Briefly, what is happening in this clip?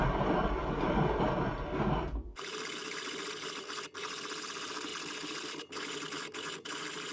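Hand-cranked grain mill grinding whole brown rice into flour.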